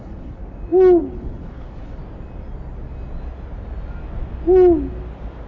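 An owl hooting twice, about four seconds apart, each a short single hoot that drops in pitch at its end, over a steady low night ambience.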